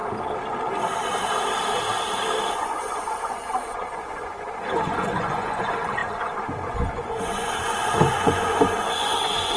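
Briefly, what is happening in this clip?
Scuba diver breathing through a regulator.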